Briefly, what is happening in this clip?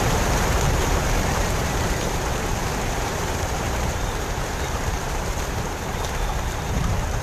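Wingbeats of a large flock of racing pigeons taking off together as they are released from their crates for a race.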